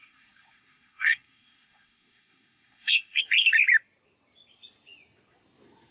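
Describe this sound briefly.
Red-whiskered bulbul singing.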